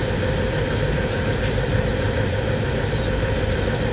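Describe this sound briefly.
Steady engine-like drone with a constant hum, and faint, short, high peeps of chicks scattered through it.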